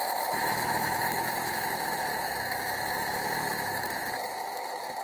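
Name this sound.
cooling fan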